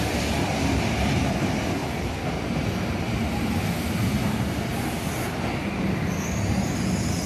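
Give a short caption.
N700S Shinkansen train running into the platform and slowing, its wheels rumbling on the rails.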